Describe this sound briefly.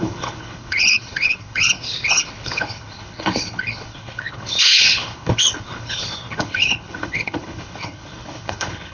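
Young peach-faced lovebirds chirping in short, high cheeps, among many small taps and clicks of feet and beaks on the cage's wire grate and paper lining.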